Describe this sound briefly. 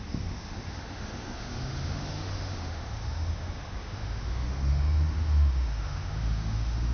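Road traffic on a busy multi-lane road, heard from above: a steady mix of car engines and tyre noise with a low rumble.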